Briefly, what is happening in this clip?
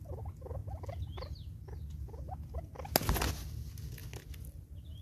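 Spurfowl and francolins pecking at seed on a wooden stump and in a plastic tub: a fast, irregular patter of small beak taps, with several sharper knocks scattered through, over a low steady rumble.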